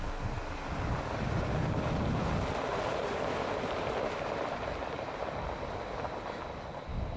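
Jeep Gladiator running as it rolls slowly, heard from outside, mixed with an uneven rushing noise.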